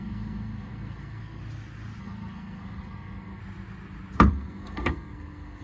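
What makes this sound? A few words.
compartment door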